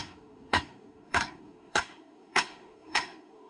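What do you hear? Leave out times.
Hand hammer striking hot steel flat bar on a small steel anvil block set in a tree stump.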